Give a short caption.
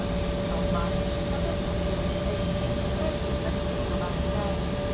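Loud, steady cabin noise of an Embraer 170 jet rolling on the ground after landing: its two GE CF34 turbofan engines run with a steady whine of several tones over a constant rumble, heard from inside the cabin. Faint voices sound now and then beneath it.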